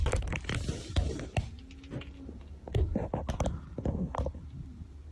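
Scattered light clicks and knocks from someone moving and handling things under a shed, among plastic crates and a corrugated-metal wall, with a brief louder rustle at the very start and a sharper knock about four seconds in.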